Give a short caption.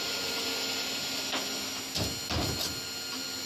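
Handling noises from work just off-picture over a steady low hum: a few knocks.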